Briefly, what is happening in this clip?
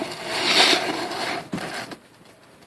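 Rustling, crinkling handling noise from a hand-held plastic cup.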